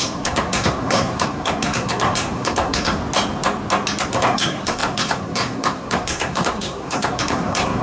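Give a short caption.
Wooden drumsticks drumming a fast, continuous rhythm on a bridge's metal guardrail and railing.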